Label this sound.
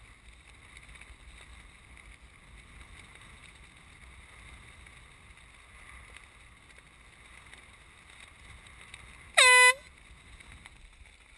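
air horn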